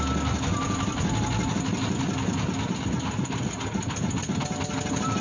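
Small wooden fishing boat's engine running steadily with a rapid low beat.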